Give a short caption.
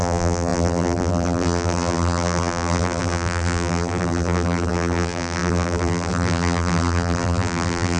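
Loud, steady rush of freefall air over a helmet-mounted camera's microphone during wingsuit flight, swelling and easing at times.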